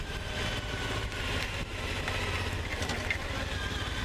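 Suzuki V-Strom motorcycle cruising on a rain-soaked road: steady engine drone mixed with wind rushing over the microphone and tyre hiss on the wet pavement.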